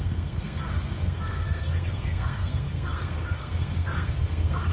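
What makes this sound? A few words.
stadium crowd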